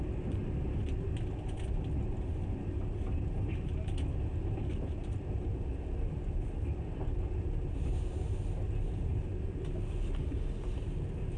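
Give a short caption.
Moving passenger train heard from inside the carriage: a steady low rumble of the wheels and coach running along the track.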